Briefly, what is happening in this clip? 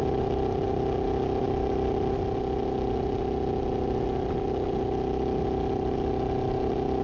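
Honda CBR600 F4i's inline-four engine running at a steady engine speed as the bike rolls along.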